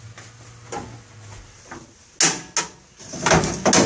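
Handling sounds of a flat sheet-metal heat shield held against a wall while a screw is set into one of its pre-drilled holes: a sharp click just after the start, two sharp clacks about two and a half seconds in, then a burst of scraping and rattling.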